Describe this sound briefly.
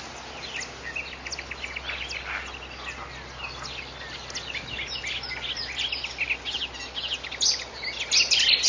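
Many birds chirping in a dense, continuous chorus.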